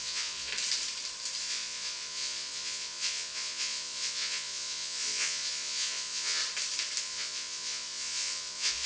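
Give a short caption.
Food frying in a pan on the stove: a steady sizzle with frequent small crackles and pops.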